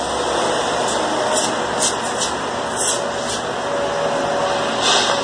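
Steady background noise in a shop, with a few faint, light clicks and rustles of someone handling things by hand.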